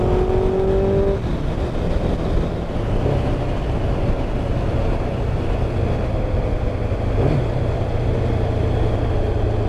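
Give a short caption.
Kawasaki ZX-11's inline-four engine under way, its note rising as it pulls and dropping at each upshift several times.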